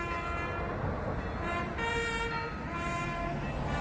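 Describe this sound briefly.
Brass fanfare: a run of long held notes that step up and down in pitch, sounded as a ceremonial welcome.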